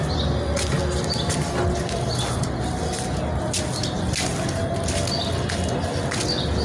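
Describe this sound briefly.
Street background noise with faint distant voices and scattered sharp clicks and footsteps from walking along a dirt lane.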